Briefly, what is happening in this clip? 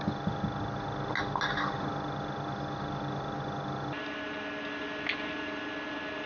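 Steady low electrical hum of several held tones, with a few light taps and soft rustles from a hand patting tapioca starch onto a raw chicken fillet on a paper-covered board.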